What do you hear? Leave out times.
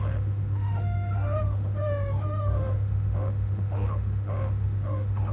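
Newborn Labrador Retriever puppies squeaking and whimpering: many short, high, wavering cries one after another, over a steady low hum.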